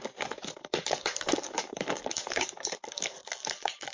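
Clear plastic figure packaging crinkling and crackling as it is handled, with a quick, irregular run of sharp clicks and snaps.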